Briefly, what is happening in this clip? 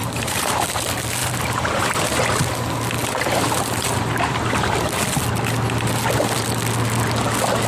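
Double-bladed paddle stroking a small canoe through calm water.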